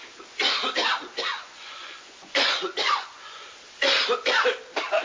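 A man coughing and hacking in three rough bouts, spitting as he coughs.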